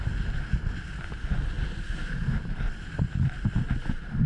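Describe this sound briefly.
Strong wind buffeting an action camera's microphone in a constant low rumble while a kiteboarder rides fast over choppy water, with scattered sharp splashes of spray and chop hitting near the camera.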